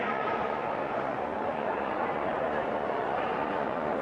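Loud, steady crowd noise: many voices at once filling a large hall, with no single speaker standing out.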